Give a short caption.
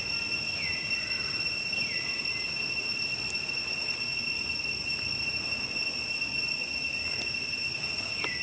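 Steady high-pitched insect chorus, an unbroken shrill drone.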